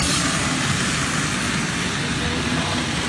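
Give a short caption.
N scale model train running along layout track, a steady low rumble with a hiss over it from the small motor and the wheels on the rails.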